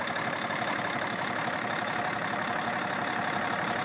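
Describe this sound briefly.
350-horsepower Caterpillar diesel engine of a 1995 Freightliner FLD112 running steadily at idle, heard close up in the open engine bay.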